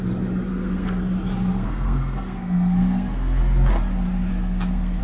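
A vehicle engine running with a steady low hum whose pitch steps up and down a few times, with a couple of light clicks.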